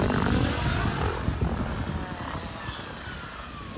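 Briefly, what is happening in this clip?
SAB Piuma electric RC helicopter with a Pyro 700 motor: rotor blades beating with the electric motor's whine.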